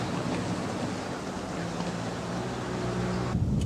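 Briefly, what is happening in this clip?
A car driving, heard from inside the cabin.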